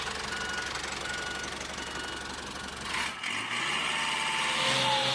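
Small motor of a DIY mini tractor running steadily, its low hum rising in pitch a little past three seconds in.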